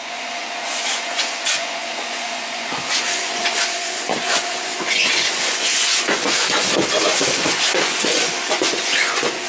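Scattered small knocks, clicks and rustles of someone moving about and settling in at a workbench, more frequent from about four and a half seconds in, over a faint steady hum.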